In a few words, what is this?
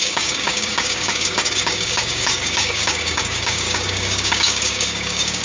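hammer on anvil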